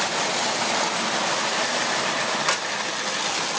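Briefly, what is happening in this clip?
Three-rail electric toy trains running on a model railroad: a steady whirring rattle of motors and wheels on the metal track, with a couple of sharp clicks.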